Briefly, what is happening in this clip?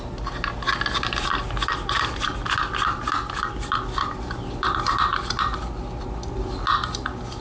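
Small metal parts clicking and clinking under the hands: a screw and nut being worked off a bolt on a metal post-lamp fixture.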